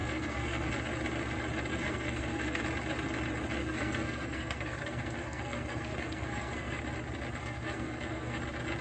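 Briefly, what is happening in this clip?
A clunk as the lathe's metal gear cover is shut.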